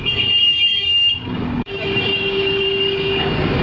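Busy street traffic with vehicle horns sounding in long, steady honks. There is a sudden brief break a little under two seconds in.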